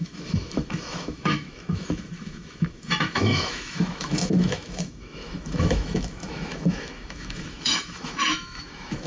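Steel tire irons and a manual tire-changer bar clinking and knocking against a steel wheel rim in irregular strikes, as the bead of a new tractor tire is levered onto the rim.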